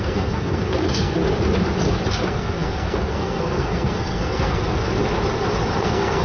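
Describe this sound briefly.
British Railways Class 03 diesel shunter running with its train as it approaches and passes close by, wheels clicking over the rail joints; it grows louder and is loudest as it goes past.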